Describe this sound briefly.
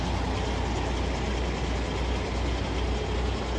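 Caterpillar C15 diesel of a 2003 Kenworth T600 idling steadily with a deep, even hum.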